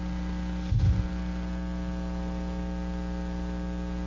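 Steady electrical mains hum in the sound system, with one short low thump about a second in.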